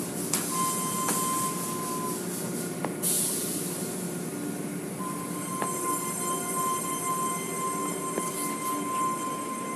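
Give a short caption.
Automatic car wash machinery running.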